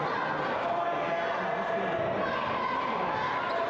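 A basketball dribbled on a hardwood gym floor under the steady noise of a crowd of spectators talking and calling out in a large hall.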